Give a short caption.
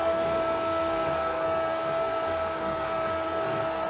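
Stadium crowd cheering steadily after a goal, with a flat steady tone held over the noise.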